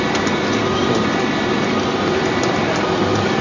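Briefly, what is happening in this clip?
Steady machine hum and hiss from an automatic tube-to-tube welding setup running, with a few faint high tones and scattered light ticks.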